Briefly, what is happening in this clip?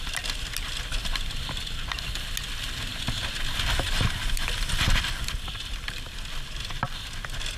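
Wheels of a metal dog-cart rig rolling over a dirt trail: a steady low rumble from the tyres and frame, broken by frequent sharp clicks and crackles of grit and leaves.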